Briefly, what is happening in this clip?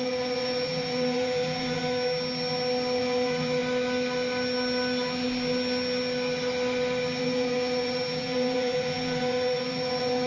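CNC router spindle running at steady speed while its cutter carves a relief pattern into a wooden panel: a steady whine of several tones over the noise of the bit chewing through wood.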